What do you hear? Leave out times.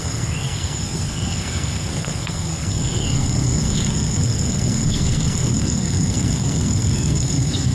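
Woodland ambience: a steady high-pitched insect drone with scattered short bird chirps.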